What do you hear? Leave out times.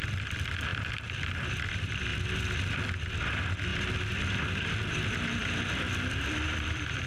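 Race truck's engine running hard on a dirt oval, its pitch rising and falling repeatedly as the throttle comes on and off through turns and straights, with wind rushing over the microphone.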